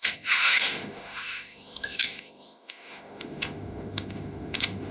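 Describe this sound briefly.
Irregular sharp metallic clicks and short scrapes as the aluminium magazine and adjustable guides of a pneumatic picture-frame V-nailer are slid and snapped into place by hand. A faint steady hum lies underneath.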